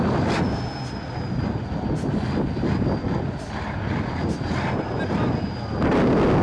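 Tatra 815 trial truck's diesel engine running under load, easing off for a few seconds and then revving up loudly again about six seconds in. A steady high-pitched whine sits over it, with a few sharp knocks.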